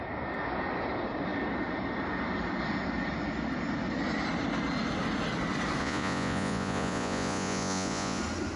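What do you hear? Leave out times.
Jet airliners passing low overhead on final approach, one after another.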